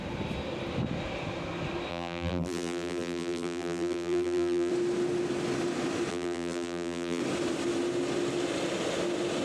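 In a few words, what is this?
jet engine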